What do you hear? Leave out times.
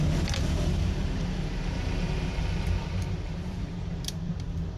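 Steady low rumble of background noise, with a few short, sharp clicks and taps from tweezers and small phone parts being handled.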